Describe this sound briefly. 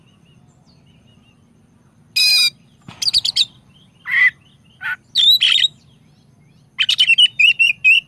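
Oriental magpie-robin (kacer) singing loudly in rapid runs of clear whistled and chattering phrases.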